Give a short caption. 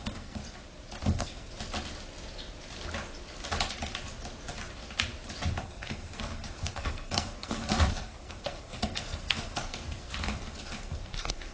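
Bengal kitten clawing at a sisal-rope scratching post and batting at a toy dangling beside it: irregular scratchy clicks and taps, some louder than others.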